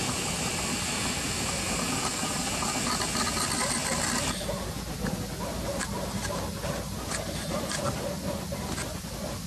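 Nikon camera's zoom lens motor whirring faintly through its built-in microphone as the lens zooms in; it stops about four and a half seconds in. A few light clicks follow.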